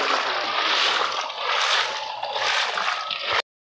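Water splashing and sloshing as a net crowded with live fish is gathered in shallow pond water, the fish thrashing against the mesh and hands working among them. The sound cuts out suddenly about three and a half seconds in.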